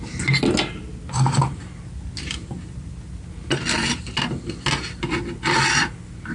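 A handful of faint, brief scrapes and rubs as hands slide a circuit board and small parts around on a wooden workbench.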